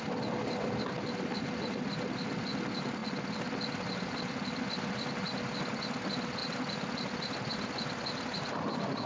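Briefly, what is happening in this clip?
Helicopter cabin noise.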